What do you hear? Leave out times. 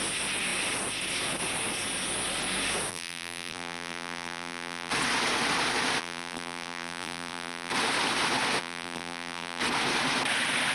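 South African Railways class 25 condensing steam locomotive running under way: a steady rushing with no exhaust beat, heard from the footplate.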